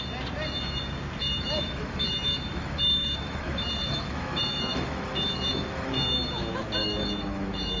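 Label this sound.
reversing beeper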